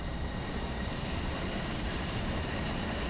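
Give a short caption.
Port Liner rubber-tyred automated guideway train pulling out of a station.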